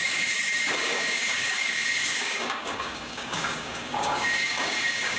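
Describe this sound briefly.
Automated rip saw line running, with knocks and clatter of boards on the infeed.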